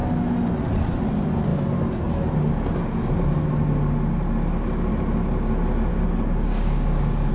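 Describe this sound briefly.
Interior running sound of a Transbus ALX400/Trident double-decker bus with a Cummins ISCe diesel and a Voith D851.3E automatic gearbox.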